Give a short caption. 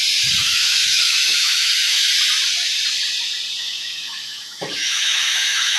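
Compressed air hissing from a PVC pipe coupler-forming machine's pneumatics.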